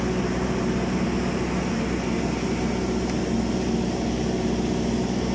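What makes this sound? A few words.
machinery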